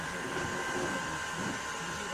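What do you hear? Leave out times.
A steady mechanical whirring hum with a few fixed tones in it.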